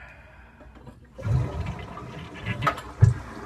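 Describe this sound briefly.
A toilet flushing.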